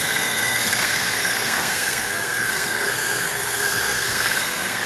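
KitchenAid stand mixer motor running steadily, driving the pasta roller attachment as dough is fed through the rollers.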